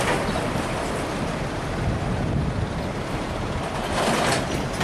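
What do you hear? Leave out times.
Scania P310 tractor-trailer's diesel engine running as the truck pulls away with its loaded flatbed trailer, mixed with tyre and road noise.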